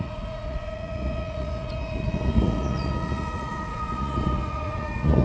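RC model F-117 Nighthawk flying overhead, its motor and propeller giving a steady whine of several pitches that dips slightly as the plane passes about five seconds in. Low wind rumble on the microphone grows louder at the same moment.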